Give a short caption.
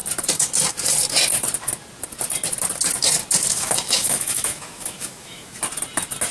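Budgerigar's beak and claws tapping and scraping on a wooden tabletop and a small mirror as it picks up and drops a small toy.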